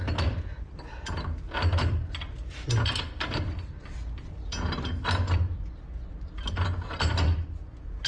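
Steel pipe wrench clicking and scraping on threaded pipe fittings as it is turned, in short irregular metallic strokes about a second apart, with dull knocks from handling.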